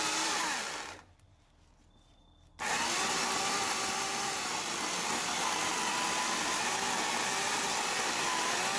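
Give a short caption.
Portland 14-inch 9-amp electric chainsaw cutting into a thick branch in three runs.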